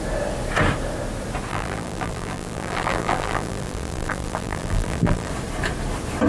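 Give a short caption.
Light, scattered knocks and taps from painting a fiberglass bilge with a small foam roller and its tray being handled, about seven in all at irregular intervals.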